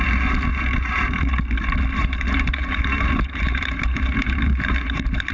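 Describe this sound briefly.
Mountain bike riding over a rough dirt trail: steady wind rush on the microphone, with frequent small rattles and knocks from the bike and tyres on the bumpy ground.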